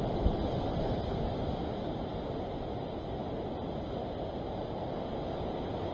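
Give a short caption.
Ocean surf washing and breaking against a rock ledge: a steady rushing wash that swells and eases slowly, with wind buffeting the microphone.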